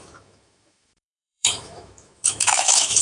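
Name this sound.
crackers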